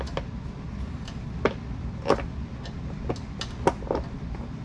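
Irregular metal clicks and taps from hand tools and metal scooter parts being handled and fitted together during assembly, over a steady low hum.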